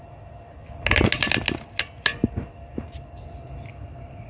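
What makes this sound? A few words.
clicks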